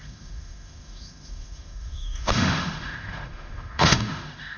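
Three shotgun shots in quick succession: one about halfway through, rumbling away afterward, then two more close together near the end.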